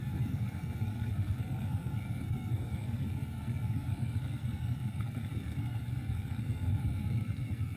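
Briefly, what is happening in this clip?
Underwater scooter running steadily underwater: a constant low rumble with a faint steady whine above it, heard through the camera's waterproof housing.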